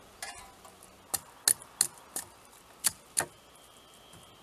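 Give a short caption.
Cordless drill driving screws into wooden poles.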